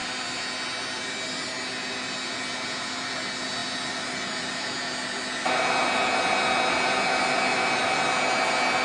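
Handheld craft heat tool blowing steadily, drying wet water-based stain on a card; about five and a half seconds in it gets suddenly louder and stays so.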